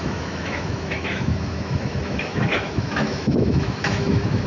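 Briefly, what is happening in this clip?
Crawler excavator's diesel engine running under load as it scoops earth and swings the loaded bucket, with a steady low machine noise.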